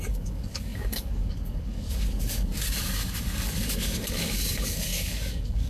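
A person chewing a bite of a breaded chicken sandwich, with scattered small clicks and crunches over a low, steady rumble inside a car's cabin. A paper napkin rustles near the end.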